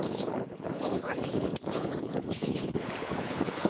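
Strong wind buffeting the microphone, mixed with waves washing up a pebble beach.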